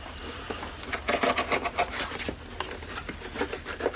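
Leather outsole being pulled off a Goodyear-welted boot, making a faint, irregular run of clicks and crackles as it tears loose from the welt stitching and glue.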